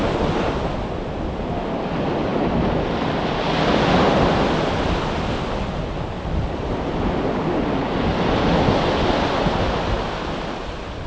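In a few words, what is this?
ocean waves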